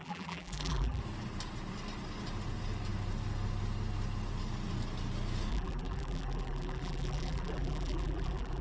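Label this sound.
tractor engine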